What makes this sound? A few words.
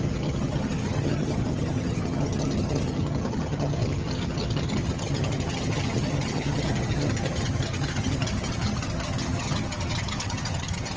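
car engine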